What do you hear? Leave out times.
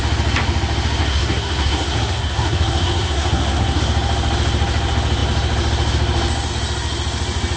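Sawmill engine running steadily, driving a belt-driven circular saw, with a fast, even low rumble.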